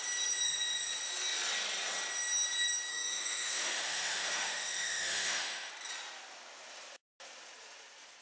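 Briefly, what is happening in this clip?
AGP CS320 1800 W metal-cutting circular saw with a 320 mm blade starting up, its whine rising as the motor spins up.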